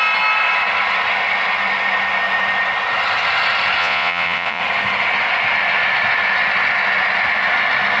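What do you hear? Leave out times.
Onboard sound of HO-scale Southern Pacific GP9 diesel locomotives from their LokSound DCC decoders as the model train runs past.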